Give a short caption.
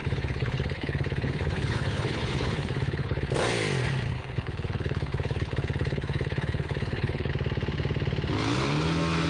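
Off-road enduro motorcycle engine running under load on a steep climb.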